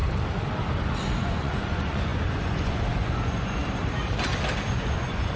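Airport terminal hall ambience: a steady low rumble with a murmur of people's voices, and a couple of faint clicks about four seconds in.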